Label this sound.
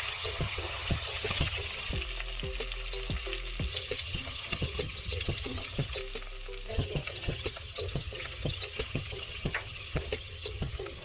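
frying food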